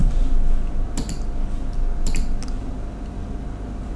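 Computer mouse clicks: a single click, then a quick pair about a second in and another few about two and a half seconds in, over a faint low hum.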